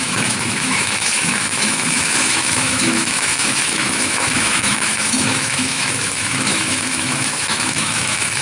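Green chillies and garlic sizzling steadily in hot oil in a kadhai while they are roasted for thecha. A spatula stirs them, with faint scrapes and taps against the pan now and then.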